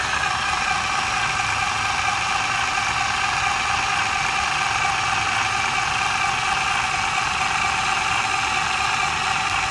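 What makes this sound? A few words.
caulk gun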